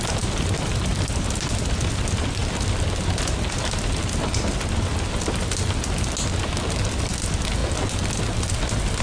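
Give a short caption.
Crackling wood fire with irregular sharp pops, a few louder than the rest, over a steady hiss of light rain and a low rumble.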